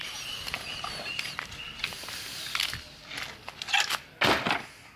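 A few sharp knocks and clatters, the loudest about four seconds in.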